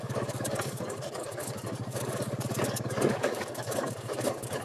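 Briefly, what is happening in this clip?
Motorcycle engine running at a steady pace while riding over a rough dirt track, with wind and road noise on the microphone.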